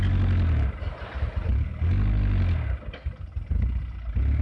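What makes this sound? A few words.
dump truck engine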